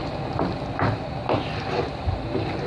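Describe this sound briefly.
Wooden spoon stirring thick risotto in a pan, knocking against the pan's sides and bottom about a dozen times at an irregular pace.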